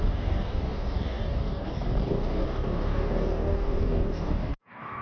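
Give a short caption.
SYM Husky 150cc scooter under way, its engine note rising and falling beneath heavy wind rumble on the microphone.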